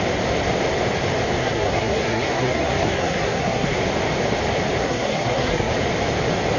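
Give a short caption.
Fast mountain stream rushing over rocks and through whitewater: a steady, even rush of water that does not let up.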